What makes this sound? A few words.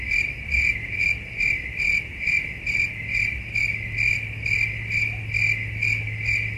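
cricket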